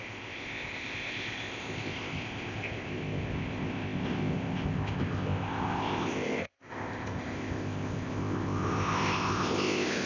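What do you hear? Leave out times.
Busy city street traffic: a steady wash of road noise.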